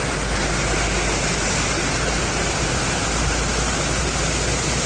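Steady, even rushing noise with nothing else standing out.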